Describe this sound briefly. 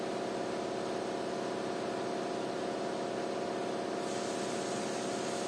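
Steady machine drone at a constant pitch, unchanging throughout.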